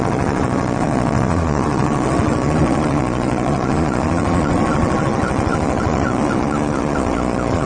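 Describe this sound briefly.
10 HP engine of a sprayer unit running steadily at a constant speed, driving its 10 HP water pump.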